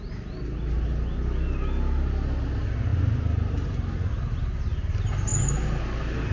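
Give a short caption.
A motor vehicle's engine running close by.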